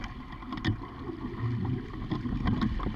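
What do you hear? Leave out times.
Sailing dinghy under way: water splashing and slapping against the hull over a steady low rumble, with frequent irregular knocks and clatter.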